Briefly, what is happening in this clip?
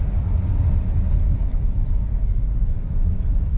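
Cabin sound of a 2018 Volvo XC90 D5 being driven at low road speed: a steady low rumble of its four-cylinder diesel engine and tyre noise, heard from inside the car.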